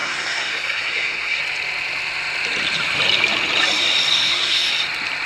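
Underwater ambience: a steady watery hiss with scattered faint clicks.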